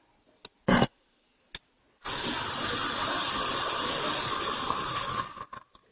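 Atomizer coil on a Nemesis mechanical vape mod hissing steadily for about three seconds as it fires under a long draw, then cutting off. A short tick comes about half a second in.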